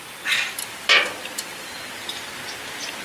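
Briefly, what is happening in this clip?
Handling clatter from a steel brake line being bent around a glass beer bottle and fitted by hand.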